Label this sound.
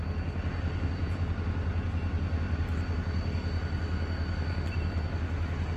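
diesel locomotive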